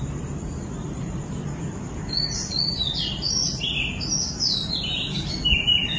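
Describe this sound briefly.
Small birds chirping, a rapid run of short, sliding high calls in two spells.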